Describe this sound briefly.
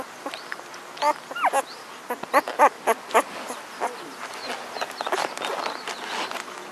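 Newborn basset hound puppies squeaking and whining as they squirm together in a heap.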